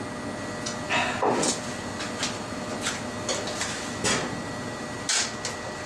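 A string of small knocks and clatters of objects being handled on a workbench, over a steady electrical hum, with a sharper click about five seconds in as shop lights are switched off.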